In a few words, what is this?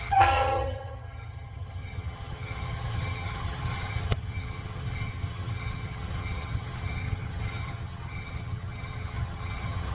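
train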